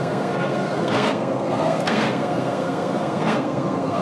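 Hydraulic forging press working a hot steel bar: its pump runs with a steady hum and whine, and a short hiss repeats roughly every second, over the steady rush of a gas forge burner.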